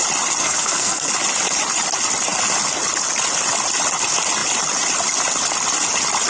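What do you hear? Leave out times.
Steady gushing of water churning and foaming at the surface, unbroken throughout.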